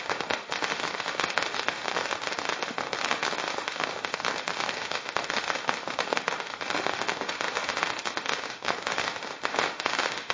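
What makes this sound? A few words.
firecrackers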